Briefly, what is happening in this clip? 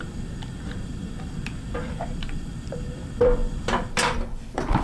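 Saucepan and utensil handling: clinks, knocks and scraping as soy milk is mixed and stirred with a silicone spatula in a metal saucepan.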